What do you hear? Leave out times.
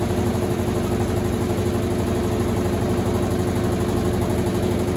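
Consul CWS12 12 kg washing machine running with a load of jeans: a steady motor hum with one constant mid-pitched tone over a lower drone.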